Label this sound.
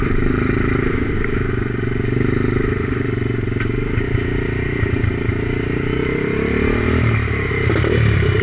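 pit bike engine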